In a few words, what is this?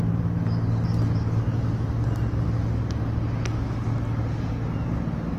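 hum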